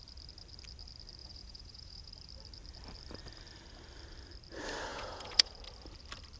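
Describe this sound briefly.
Steady high-pitched insect chorus, one even shrill tone.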